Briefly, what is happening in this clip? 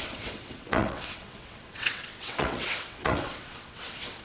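Hand-operated rotary draw mandrel bender bending a 1-inch 6061 aluminum tube toward 90 degrees.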